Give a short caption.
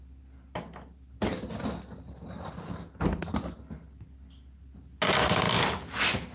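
Clunks, clicks and rattles of a condenser tumble dryer being handled: its door opened and shut and its plastic lint filter pulled out and pushed back.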